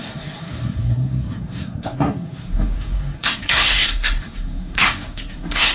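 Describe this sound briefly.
Metal clinks and short scraping strokes from hands and tools working on a bicycle's rear wheel in a repair stand.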